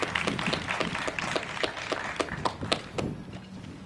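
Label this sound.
applause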